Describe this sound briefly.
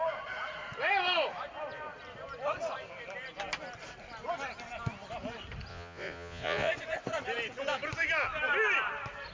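Footballers and spectators shouting and calling out during play, several voices overlapping and coming and going throughout.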